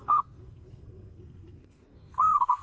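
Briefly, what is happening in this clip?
Zebra dove (perkutut) cooing: long phrases of rapid, pulsed staccato notes.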